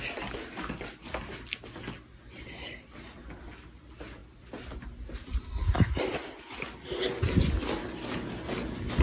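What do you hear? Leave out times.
People whispering to each other while walking.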